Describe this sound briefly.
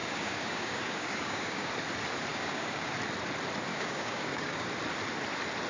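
Muddy floodwater rushing over and around boulders in a rocky riverbed, a steady unbroken noise of churning water. The river is in flood from very heavy rain.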